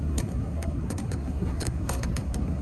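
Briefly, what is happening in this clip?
Vehicle driving on a gravel road: a steady low rumble with frequent small clicks and pops.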